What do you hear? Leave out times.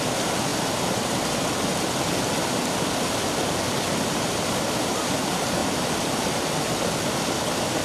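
Mountain stream rushing steadily over a rock slab in small cascades.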